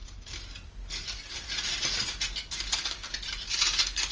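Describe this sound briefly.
Pieces of cut polystyrene foam rubbing and squeaking against each other in short, irregular scratches as they are fitted back together and pulled apart by hand.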